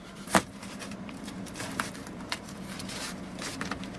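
Hands fitting a strip of foam insulation against the underside of the deck, rustling and tapping, with one sharp knock about half a second in and a few lighter ticks after. A faint steady hum runs underneath.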